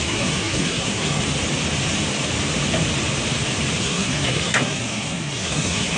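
Cooling tower running: a steady rushing like heavy rain or falling water, with a low hum underneath and a couple of faint clicks.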